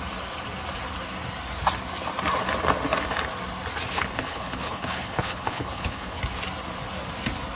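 Ground pork frying in a nonstick skillet, a steady low sizzle. From about one and a half to six seconds in come scattered light clicks and taps as carrot strips are tipped into the pan from a paper plate.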